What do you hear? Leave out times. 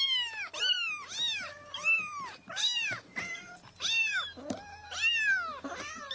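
Rapid, crisp chewing clicks from a rabbit biting into strawberries.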